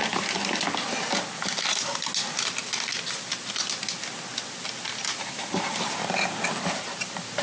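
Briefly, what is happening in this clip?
Foil trading-card pack wrappers crinkling and cardboard rustling as hands sort sealed 1991-92 Upper Deck basketball packs in their box, with irregular sharp crackles and clicks.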